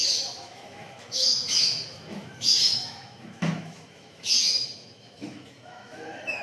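Lovebirds chirping shrilly in about five short bursts while a pair mates. One sharp click comes just before the middle.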